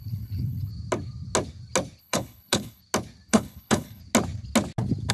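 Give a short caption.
Hatchet striking the wooden frame of a timber cabin.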